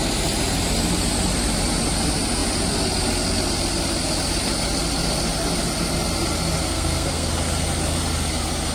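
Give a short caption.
Caterpillar D7G crawler bulldozer's six-cylinder diesel engine running hard under load as the dozer pushes brush with its blade.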